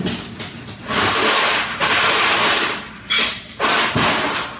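Off-camera noise of ice being fetched: a rush of noise lasting about two seconds, then a couple of short thumps.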